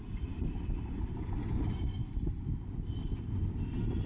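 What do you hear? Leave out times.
Street traffic under a heavy, fluttering low rumble of wind buffeting the microphone, with a few short high tones coming and going.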